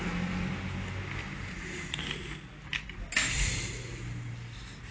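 A few light metallic clicks and clinks as small diesel injection pump parts are handled and fitted, over a faint low hum.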